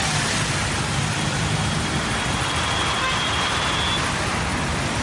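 Loud, steady road traffic noise from a busy road, with a faint high tone for about a second in the middle.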